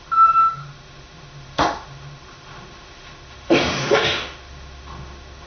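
African grey parrot making a short whistled note, then a sharp click about one and a half seconds in, then a cough about three and a half seconds in.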